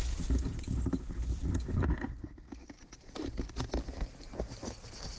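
Footsteps crunching through dry leaf litter while climbing rope and gear are handled, giving irregular crunches and clicks over a low handling rumble. It goes quieter for about a second near the middle.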